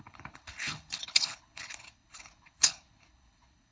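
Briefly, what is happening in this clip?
Metal screw lid being twisted off a glass mason jar and the jar being handled: a run of small irregular clicks and scrapes.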